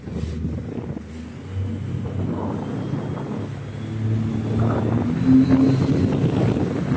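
Jet boat's engine running under way and getting louder over the first few seconds as the boat picks up speed, with wind buffeting the microphone.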